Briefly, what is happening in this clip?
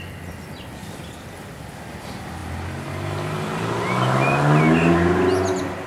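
A car passing close by.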